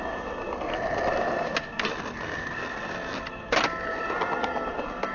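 Skateboard wheels rolling on concrete paving, with two light clacks about one and a half seconds in and a loud, sharp board impact about three and a half seconds in.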